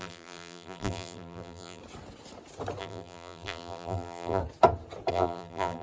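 Scattered clicks, knocks and scrapes as a new engine mount is worked back into its bracket by a gloved hand, with a sharp click about a second in and a cluster of knocks later, the loudest near five seconds.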